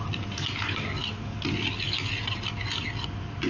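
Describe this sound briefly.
Metal spoon stirring a thick, wet yellow mixture in a clay bowl. It scrapes and clinks irregularly against the bowl's sides.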